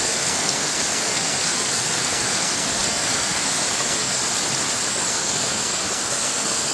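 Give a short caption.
Mountain creek rushing over rocks, a steady broad rush of water.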